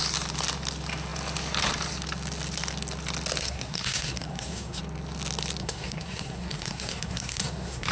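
Crisp, flaky crust of a baked yeast-free layered saya çöreği crackling and crunching as hands squeeze and press it, a run of irregular crackles with a few louder snaps.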